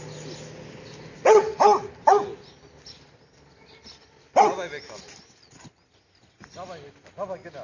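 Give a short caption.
Pit bull barking in quick runs of three or four barks, about five runs with pauses between.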